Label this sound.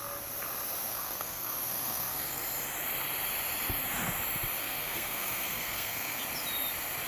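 gas torch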